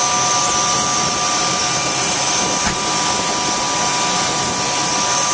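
Helicopter turbine engines running: a steady rushing noise with a high, steady whine that begins abruptly.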